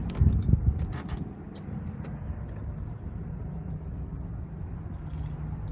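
Jeep Wrangler Sahara door opened with a sharp latch click, followed by a few low thumps and smaller clicks as someone climbs into the cab. A steady low rumble runs underneath.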